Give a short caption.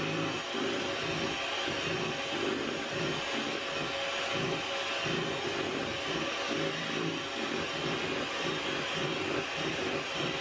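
Hamilton Beach electric hand mixer running steadily, its beaters whipping instant coffee, sugar and hot water into a thick foam for whipped dalgona-style coffee.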